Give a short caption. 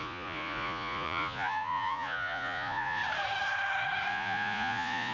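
Drift car engine revving hard, its pitch climbing and dropping with the throttle, over skidding tyres.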